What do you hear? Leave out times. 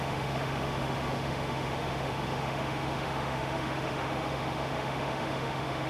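BMW 740iL's V8 engine idling steadily, with an even, unchanging note and no revs.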